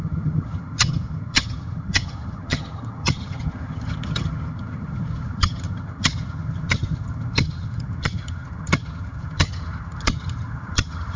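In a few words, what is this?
rock pick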